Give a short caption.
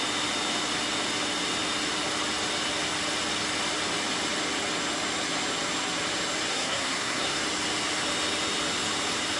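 Electric hand mixer running steadily, its beaters whisking egg whites in an enamel bowl: a continuous motor whir with a thin high whine.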